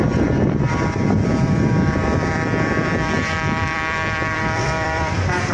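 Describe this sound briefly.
Big truck engines running with a loud, steady low rumble.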